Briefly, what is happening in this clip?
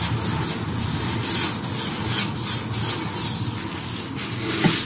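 Carbon-steel (Shirogami) nakiri blade stroked rapidly back and forth on a wet Japanese whetstone covered in slurry: a steady, rhythmic gritty scraping, the slurry grinding off the burr at the edge.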